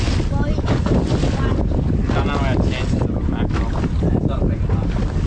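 Steady wind rumble buffeting the microphone, with sea wash and brief indistinct voices.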